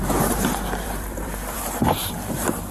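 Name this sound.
rummaging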